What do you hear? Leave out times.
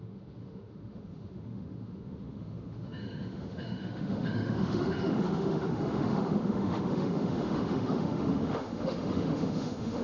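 Narrow-gauge diesel-hauled loaded grain train: the locomotive draws near.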